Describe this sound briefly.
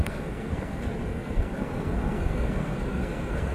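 Wind buffeting the microphone.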